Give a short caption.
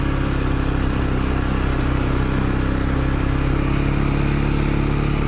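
ATV engine running steadily as the quad is ridden, its pitch rising and falling slightly with the throttle.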